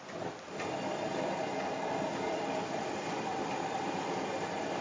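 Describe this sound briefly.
A horseshoe crab shell scraping and pushing oyster noodles around a large stainless steel wok, over sizzling.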